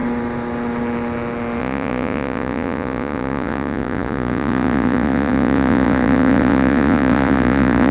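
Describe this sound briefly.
Mini Talon RC plane's electric pusher motor and propeller humming steadily in flight, with wind rush, heard from on board.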